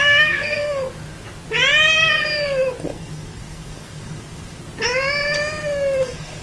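Domestic cat meowing: four long, drawn-out meows, each rising and then falling in pitch, with a longer pause after the second.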